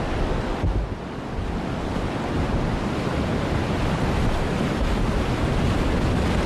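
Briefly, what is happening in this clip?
Loud rushing whitewater of a river rapid heard from a kayak in the current, with wind noise on the microphone.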